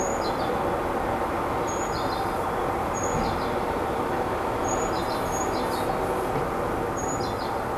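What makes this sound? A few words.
bird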